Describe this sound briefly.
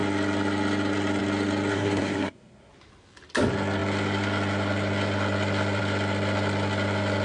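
Small bench lathe (Cowells 90) running under its electric motor: a steady mains hum with a whirring mechanical drone.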